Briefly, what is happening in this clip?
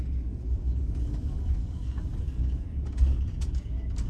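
Converted Ram ProMaster camper van driving slowly on a gravel road, heard from inside the cab: a steady low rumble of engine and tyres.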